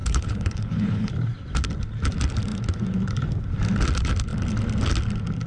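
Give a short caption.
Voodoo Bizango hardtail mountain bike ridden fast over a dirt jump trail: steady rushing of air and tyres rolling on packed dirt, with frequent sharp rattles and clacks from the bike over bumps and landings.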